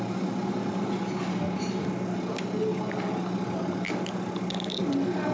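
Fingers prying apart a goose barnacle's shell plates: a sharp click about two and a half seconds in, a louder one a second and a half later, then a brief crackle, over a steady low hum.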